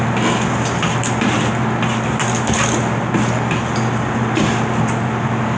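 Eating sounds: scattered small clicks and scrapes of forks on foam plates, with chewing, over a steady low hum. One sharper click comes about four and a half seconds in.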